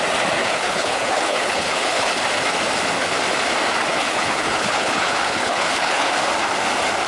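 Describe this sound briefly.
Icebreaker Taymyr's bow crushing and grinding through pack ice.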